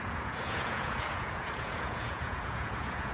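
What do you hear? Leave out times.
Glute-ham raise bench under slow body-weight reps: a steady low noise with a few sharp clicks from the bench.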